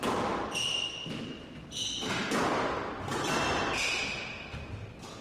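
Squash rally: sharp smacks of the ball off rackets and walls every second or two, with short high squeaks of court shoes on the wooden floor in between.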